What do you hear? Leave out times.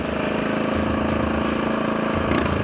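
Mini bike engine running under way, with heavy wind noise on the microphone.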